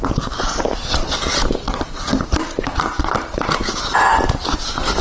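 Close-miked eating of soft cream cake: a steady run of wet mouth clicks and chewing, with a plastic spoon scraping the inside of a plastic dessert cup.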